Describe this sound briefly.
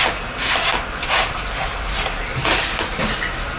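Light clicks and taps of cookware and utensils being handled at the stove, about ten short knocks spaced irregularly.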